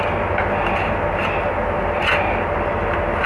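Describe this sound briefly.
Kitchen knife cutting up a soft-shelled turtle on a plastic cutting board: scattered light clicks and taps at irregular intervals, over a steady background hum.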